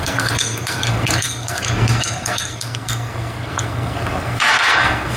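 Wok of thick masala cooking in chicken stock as curd is poured in, giving scattered sharp pops and clicks. A louder, rougher burst of noise comes near the end.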